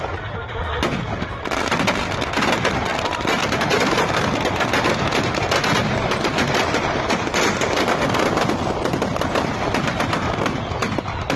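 Firecrackers packed inside a burning Ravan effigy going off in a rapid, continuous crackle of bangs. It thickens to a dense, unbroken barrage about one and a half seconds in.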